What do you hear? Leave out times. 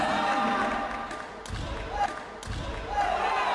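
Excited voices shouting through a sepak takraw rally, some calls drawn out, with four dull thumps spread through it.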